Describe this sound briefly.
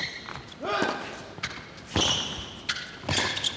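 Tennis rally on an indoor hard court: a serve.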